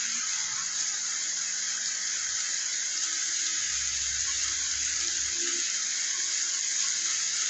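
Steady rain falling on a wet street, an even hiss. A low rumble comes in about three and a half seconds in, eases off, and returns near the end.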